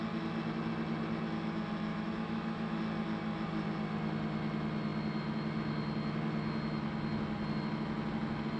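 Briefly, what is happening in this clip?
A prototype drone's electric motors and propellers, heard close up from the aircraft itself, with a loud steady hum.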